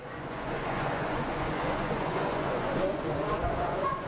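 Loud, steady rushing background noise with faint voices of people talking under it.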